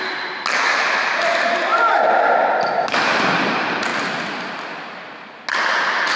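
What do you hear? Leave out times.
A leather pelota ball cracks off wooden paletas and the front wall of an indoor left-wall fronton during a long rally.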